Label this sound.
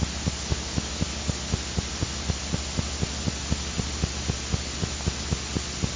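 electrical hum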